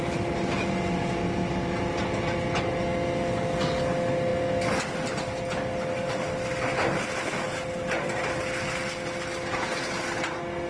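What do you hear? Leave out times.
Heavy scrap-yard machinery running steadily: the hydraulic power unit of a scrap-metal baling press hums with a steady whine.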